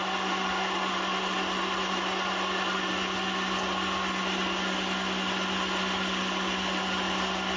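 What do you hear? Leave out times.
Handheld electric power tool running steadily, its motor hum under the noise of the tool working wood.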